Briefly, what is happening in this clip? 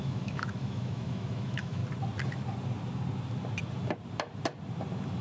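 Eggs being cracked one after another into a plastic food container.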